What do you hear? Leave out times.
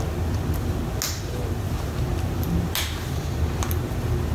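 Snap fasteners on a cotton jacket being pressed shut by hand one after another.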